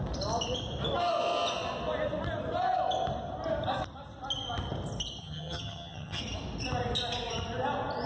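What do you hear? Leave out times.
Basketball being dribbled and bouncing on a hardwood gym floor during a game, in a large echoing gym, with indistinct voices of players and spectators calling out throughout.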